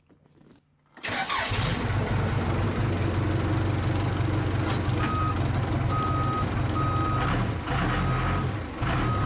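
A Case backhoe's diesel engine is started about a second in, after a new fuse has gone into the clutch-cutout circuit, and then runs steadily. From about halfway through, a high-pitched alarm beeps five times in an even rhythm.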